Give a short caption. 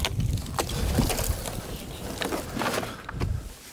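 Rotten timber being broken out of an 80-year-old wooden boat's deck edge and beam shelf with a hammer and by hand: irregular knocks, cracks and splintering of decayed wood.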